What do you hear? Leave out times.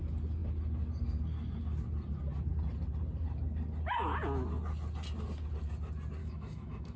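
Labrador retrievers barking in short, sharp calls.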